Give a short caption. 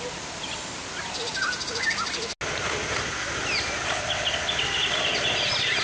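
Wild birds calling in short, repeated calls, some in quick pairs and triplets, over a steady high hiss.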